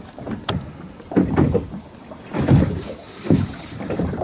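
Choppy lagoon water slapping against a small boat's hull in irregular low splashes, with wind buffeting the microphone and one sharp tick about half a second in.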